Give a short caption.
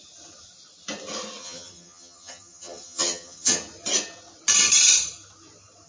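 A metal spatula scraping and knocking against a pan as a thick adai pancake is worked loose and turned. It is a series of separate scrapes and taps.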